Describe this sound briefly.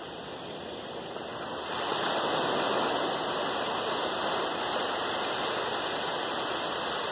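Small ocean waves breaking on a sandy beach and washing up the shore.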